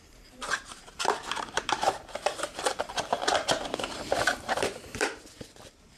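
Hands unpacking a set of earbuds: a quick string of clicks, taps and rustles from cardboard boxes and a plastic insert tray being lifted and set down on a wooden table. It starts about half a second in and eases off shortly before the end.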